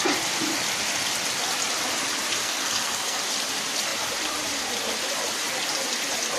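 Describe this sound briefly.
Heavy monsoon rain falling steadily, a constant even hiss of rain on the road and roofs.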